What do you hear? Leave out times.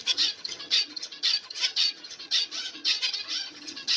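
Zebra finch chirping.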